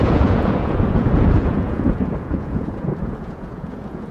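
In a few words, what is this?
thunder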